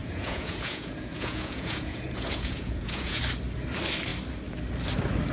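Footsteps on sand and dry fallen leaves, about two steps a second, over a low steady rumble.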